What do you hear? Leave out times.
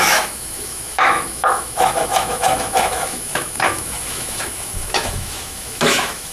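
Kitchen utensils clinking and scraping against pots and dishes at irregular intervals, some strikes ringing briefly.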